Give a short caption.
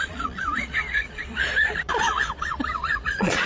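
High-pitched laughing and squealing.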